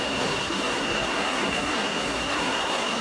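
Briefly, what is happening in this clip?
Small electric inflatable tender under way: a steady rush of water and wind noise, with a steady high-pitched whine running through it.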